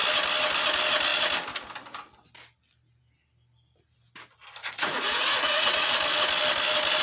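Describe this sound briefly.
Cub Cadet HDS 2145 lawn tractor engine cranking on its starter without catching, powered from a jump-starter pack.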